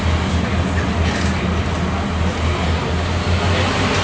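Cabin noise inside a moving Class 142 Pacer diesel railbus: the steady low drone of its underfloor diesel engine over wheel-and-rail rumble. The engine note drops slightly near the end.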